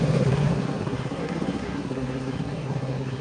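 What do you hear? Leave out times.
Steady low drone of a motor vehicle's engine running, over a haze of outdoor noise.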